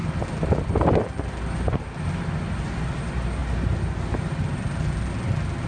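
Steady low drone of a ship under way, with wind buffeting the microphone and the wash of the wake along the hull; a louder rush of wind about half a second in.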